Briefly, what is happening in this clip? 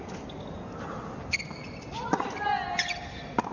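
A long tennis rally on a hard court.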